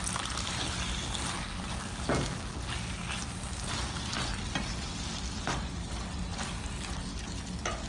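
Chicken and vegetables sizzling steadily in a frying pan just after a splash of water is added, being stirred with a spoon, with a few sharp knocks of the spoon against the pan.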